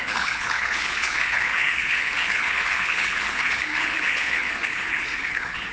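A roomful of guests applauding, the clapping dying away near the end.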